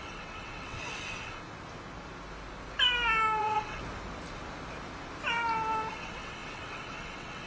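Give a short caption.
Domestic cat yowling in a face-off with another cat: about nine drawn-out calls falling in pitch.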